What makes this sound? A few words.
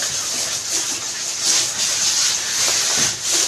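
whiteboard eraser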